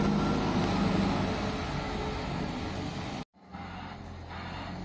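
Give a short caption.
Liebherr L556 XPower wheel loader's diesel engine running as the machine drives, its revs rising and falling in the first part.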